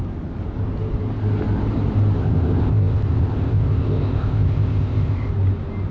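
Street traffic: a motor vehicle's engine drone close by, swelling to its loudest around the middle and then easing off.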